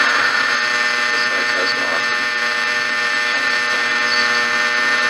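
A 1961 Silvertone 1207 transistor radio on bench power giving out a steady buzzing hum from its speaker, the first sign of life from a set that came in with no power. The repairer hopes fresh capacitors will improve it.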